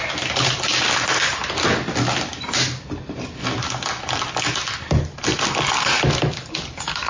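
Foil blind-bag wrapper crinkling and crackling as it is torn open by hand: a rapid run of small crackles, with a quieter pause about two and a half seconds in.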